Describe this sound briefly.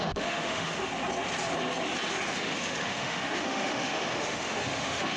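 Long-reach hydraulic excavators running while brick walls and rubble are broken down, with continual clattering and crumbling of falling masonry over the steady engine noise. Voices can be heard in the background.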